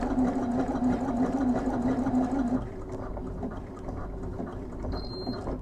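Elna eXperience 450 computerized sewing machine stitching the closing bartack of an automatic buttonhole, a steady fast hum with a fine rapid ticking of the needle, for about three seconds before it stops.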